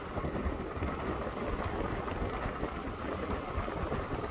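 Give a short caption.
Wind buffeting the microphone of a camera moving along on an electric unicycle: a gusty, uneven low rumble.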